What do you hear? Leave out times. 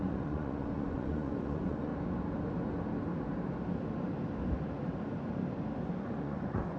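Inside a moving R160 New York City subway car: steady rumble and rail noise.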